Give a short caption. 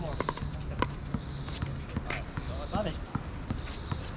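Pickleball rally: sharp pops of paddles striking the hard plastic ball, a dozen or so hits spread through, some with a short ringing ping.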